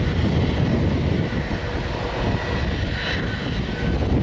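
Boeing 787-9's twin jet engines running with a steady rumble and a faint high whine as the airliner rolls along the runway for takeoff.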